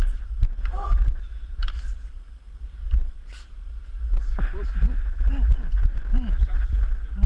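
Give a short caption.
Wooden training sticks clacking against each other at irregular intervals in a partner stick-fighting drill, over a steady low rumble.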